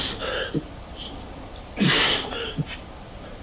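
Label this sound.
exhale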